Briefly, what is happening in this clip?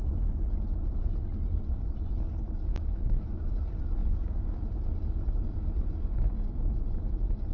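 Steady low rumble of road and engine noise heard inside a Kia Carens cruising on the road.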